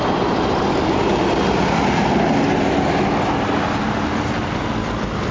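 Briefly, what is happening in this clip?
Roadside traffic on a busy city street: a steady wash of passing cars and motorbikes.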